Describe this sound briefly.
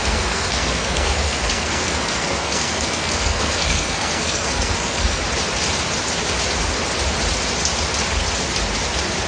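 Steady rain falling on a tiled roof and leafy shrubs, a dense even hiss flecked with countless small drop ticks, with a constant low rumble underneath.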